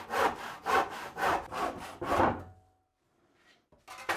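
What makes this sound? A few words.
hand saw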